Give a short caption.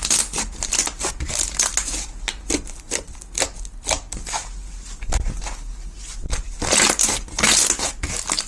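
Thick white slime being pressed, stretched and pulled apart by hand, making dense sticky crackles and small pops.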